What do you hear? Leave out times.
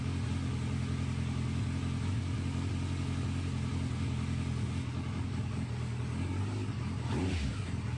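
Suzuki GSX1400's 1402 cc air-and-oil-cooled inline-four idling just after its first start following a 100,000 km top-end overhaul and a 0.5 mm cylinder-head skim. Its idle firing sounds a touch louder, which the owner ties to the skimmed head.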